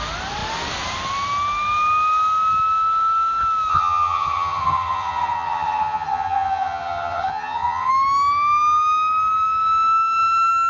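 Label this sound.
siren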